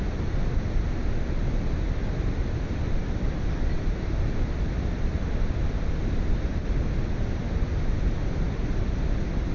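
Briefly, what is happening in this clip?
Steady, loud low rumble of background noise.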